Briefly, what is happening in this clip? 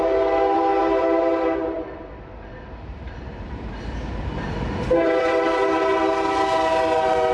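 Diesel freight locomotive's multi-chime air horn sounding the grade-crossing signal: two long blasts, a short one and a long one. After it, the loaded ribbon rail cars roll past with a loud, steady rumble and clatter of wheels on rail.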